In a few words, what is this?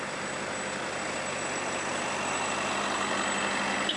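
truck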